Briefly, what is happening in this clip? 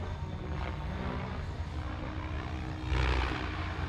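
SAB Kraken 580 electric RC helicopter in flight, its rotor blades and motor making a steady buzzing whine at a lowered head speed.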